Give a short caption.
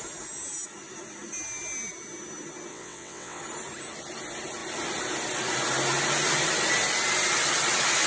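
Linton 80N model jet turbine spooling up on restart: a high-pitched whine rising in pitch over a steady rushing hiss as it accelerates toward running speed.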